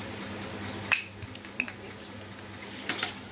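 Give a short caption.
A baby handling small objects on a windowsill.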